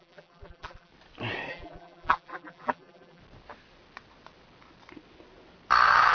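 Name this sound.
Tesla coil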